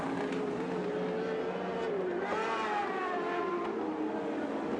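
Several Lightning Sprint cars racing together, their engines overlapping at different pitches. One engine climbs sharply in pitch about two and a half seconds in as it accelerates.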